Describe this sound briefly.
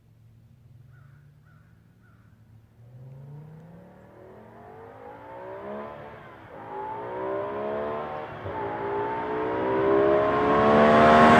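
2008 BMW M6's V10 engine accelerating hard at wide-open throttle toward the microphone, its pitch climbing and dropping back at each upshift.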